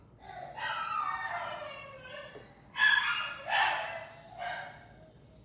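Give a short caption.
A young girl crying off-camera, in several spells of high-pitched wailing and sobbing with short pauses between them.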